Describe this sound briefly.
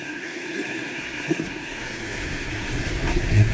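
Whitewater rushing around a kayak running a creek rapid, with splashes and paddle strokes close to a camera on the paddler.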